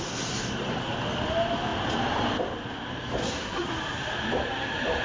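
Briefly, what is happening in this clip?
JR West 227 series electric multiple unit pulling away from the platform.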